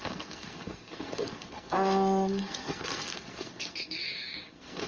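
Plastic packaging crinkling and rustling as items are handled. About two seconds in, a short steady pitched tone, the loudest sound here, lasts under a second.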